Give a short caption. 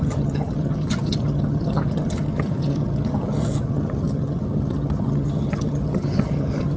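Close-miked chewing and mouth sounds from people eating beef stew and rice by hand: scattered small wet clicks and smacks over a steady low hum.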